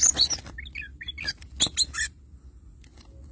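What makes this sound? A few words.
magpie-robin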